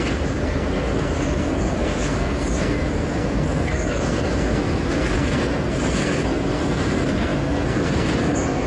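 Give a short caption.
81-717.5M metro car running through a tunnel, heard from inside the car: a loud, steady rumble with wheels clacking irregularly over the rail joints.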